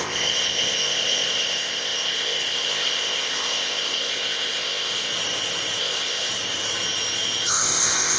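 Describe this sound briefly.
Grizzly G1023SL 10-inch table saw switching on and running steadily.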